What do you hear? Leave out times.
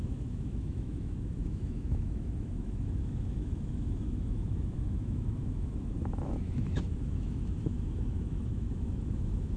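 Steady low wind rumble buffeting the microphone out on open water.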